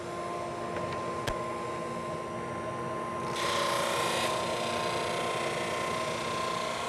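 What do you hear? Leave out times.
SuperMax 19-38 drum sander running, its conveyor feeding a wooden face frame under the 150-grit sanding drum.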